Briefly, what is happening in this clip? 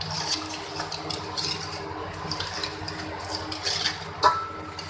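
Dry, scorched newspaper wrapping being crumpled and pulled open by hand, rustling and crackling in loud irregular bursts.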